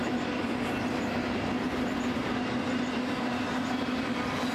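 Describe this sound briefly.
Double-stack intermodal freight train's container well cars rolling past, a continuous rumble and clatter of steel wheels on rail with a steady hum under it.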